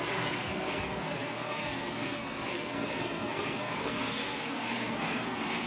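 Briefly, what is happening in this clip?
Dyson DC77 Animal upright vacuum running steadily, its wand and tangle-free turbine tool working carpeted stair treads.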